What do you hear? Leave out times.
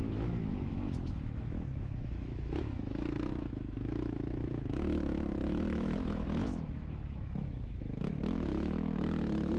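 Honda CRF450RW's 450 cc four-stroke single-cylinder engine heard from onboard, revving up and dropping back again and again as the rider works the throttle through the gears, with a few short clattering knocks from the bike on the rough track.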